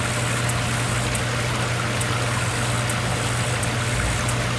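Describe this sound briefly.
Water spilling over the rocks of a small garden-pond waterfall, a steady rushing trickle, with a steady low hum underneath.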